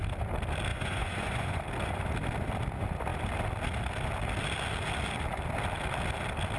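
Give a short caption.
Steady, loud rush of freefall wind blasting over a body-worn camera's microphone during a skydive.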